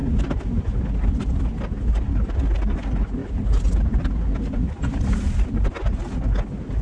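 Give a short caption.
LiuGong excavator's diesel engine and hydraulics running under load, heard from inside the cab as a steady low rumble. Occasional knocks and cracks come through as the arm works the brush and pine.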